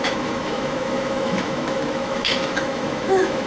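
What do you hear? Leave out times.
Sharp slaps and clicks of hands striking each other while signing in sign language, about six in all.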